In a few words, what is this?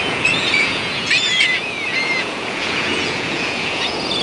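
surf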